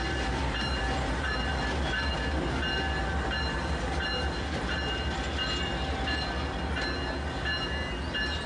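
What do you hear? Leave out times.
Dash-9 diesel-electric locomotive rolling slowly past at close range, its diesel engine giving a low pulsing rumble. Steady high-pitched squealing and repeated short squeaks come from the wheels and running gear on the rails.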